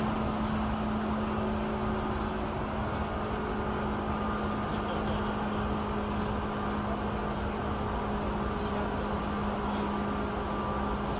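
Tobu 9000 series commuter train running at steady speed, heard from inside a passenger car: loud traction motor hum and whine that hold one pitch, over the rumble of the wheels on the rails.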